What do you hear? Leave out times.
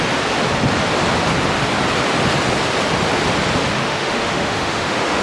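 Rough surf and strong wind make a steady rushing noise. Wind gusts buffet the microphone in a few short low thumps.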